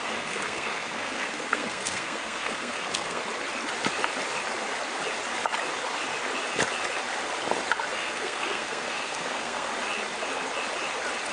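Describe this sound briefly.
Stream water running steadily.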